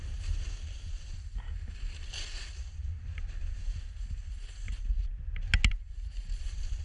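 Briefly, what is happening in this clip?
Snowboard sliding over spring snow, its edge scraping in hissing swells with each turn, over a steady low wind rumble on the microphone.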